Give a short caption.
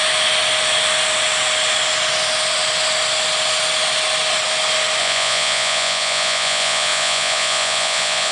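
Siemens Green Power Edition vacuum cleaner motor screaming at a steady high pitch over rushing air, its intake fully blocked by a vacuum gauge so it is starved of airflow and pulling close to 2000 mm of water.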